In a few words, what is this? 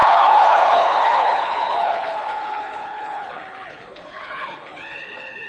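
cheer squad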